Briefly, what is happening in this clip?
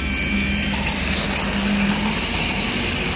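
Toy model train running on plastic track, its small electric motor humming.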